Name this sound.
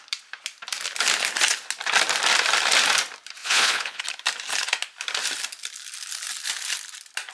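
plastic wrapper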